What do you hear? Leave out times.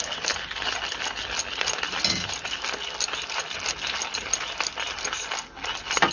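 Stainless-steel hand-cranked coffee grinder grinding beans: a steady, rapid crunching and rattling as the crank is turned.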